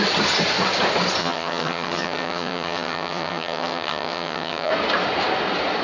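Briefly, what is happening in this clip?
Steam-hauled passenger coaches rolling past close by, their wheels clicking and clattering over the rail joints over a steady rumble.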